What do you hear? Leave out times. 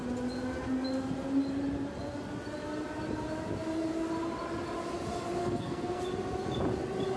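Mumbai suburban electric local train running, heard from its open doorway.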